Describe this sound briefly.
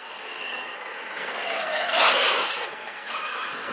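Brushless electric RC truggy running on a 3S LiPo, its motor whining up and down in pitch as the tyres crunch over a gravel path.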